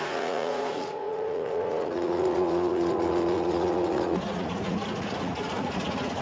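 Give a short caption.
Drag-race car engines at a drag strip's starting line.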